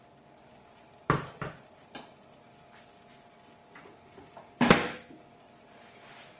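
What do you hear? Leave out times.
Metal bread-maker baking pan knocking and clattering as it is lifted out of the machine, set down and handled to turn out the baked loaf. Scattered single knocks.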